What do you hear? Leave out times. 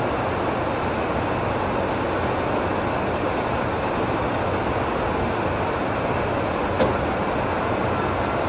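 Steady in-flight noise of a KC-135 Stratotanker: a dense rushing drone with a faint steady hum.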